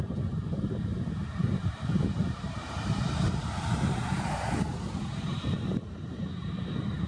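Airbus A320neo's Pratt & Whitney PW1100G geared turbofans running at taxi power as the airliner rolls slowly onto the runway: a steady low rumble, with a faint high whine in the last couple of seconds.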